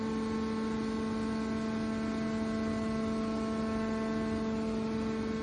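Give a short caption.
Hydraulic power unit of a scrap metal baler running with a steady, even hum as the hydraulic cylinder swings the press lid closed.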